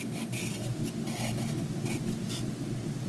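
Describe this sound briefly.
Colored pencil scratching faintly on sketchbook paper in many short, quick shading strokes, over a low steady hum.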